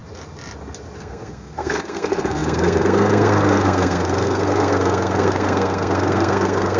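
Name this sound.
lawn mower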